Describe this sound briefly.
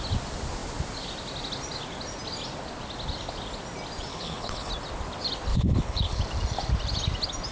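Small birds chirping and singing in quick high calls throughout. A few low thumps break in.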